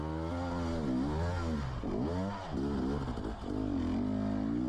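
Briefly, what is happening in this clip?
KTM 250 EXC two-stroke enduro motorcycle engine revving up and down over and over.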